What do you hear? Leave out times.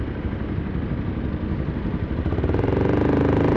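Motorcycle engine running under way in city traffic, heard from the rider's seat. Its note rises.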